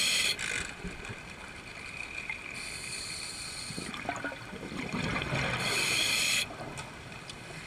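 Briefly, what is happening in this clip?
Scuba regulator breathing heard underwater.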